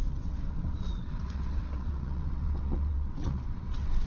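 Engine of a manual Honda car heard from inside the cabin, a steady low rumble as the car creeps along at very low speed.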